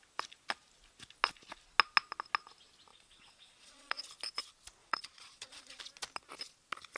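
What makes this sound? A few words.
mortar and pestle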